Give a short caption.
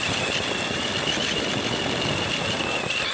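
Motor and drivetrain of a 1/10-scale Redcat monster truck whining as it drives, the pitch sliding up and down with the throttle, over a rough rumble of tyres on gravel and grass.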